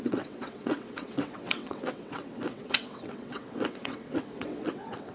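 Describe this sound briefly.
A person chewing a mouthful of food close to a clip-on microphone: irregular wet smacks and clicks of the mouth, with a few sharper crunchy bites.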